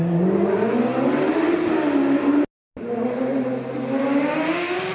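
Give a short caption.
Hillclimb competition car engines revving hard up the course, the pitch rising and falling over and over with throttle and gear changes.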